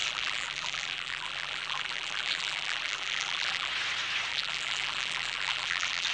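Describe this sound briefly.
Steady water noise: a dense, even hiss with scattered small ticks.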